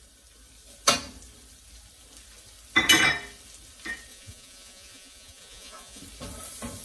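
Diced carrots sizzling faintly in melted butter in a stainless steel skillet, with two sharp knocks of kitchenware against the pan, about a half and two and a half seconds in, the second the loudest. Near the end a silicone spoon stirs the carrots and the sizzle grows a little.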